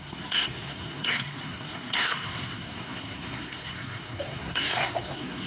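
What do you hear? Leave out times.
Razor clams stir-frying in a hot pan: a steady sizzle broken by about five sharp scrapes and clatters of a metal spatula against the pan as they are tossed.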